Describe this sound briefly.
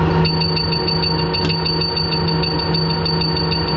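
Harrison lathe running under power, turning the diameter of a cast cylinder cover: a steady gear whine with a fast ticking.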